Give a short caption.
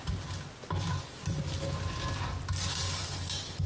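Wooden spatula scraping and knocking sticky marshmallow-coated rice cereal out of an enamelled Dutch oven into a glass baking dish: irregular scrapes and clunks, some with a brief ringing from the pot.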